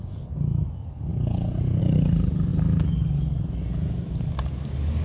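Tiger growling low and rumbling over its food while eating a raw chicken, with a couple of sharp clicks near the end.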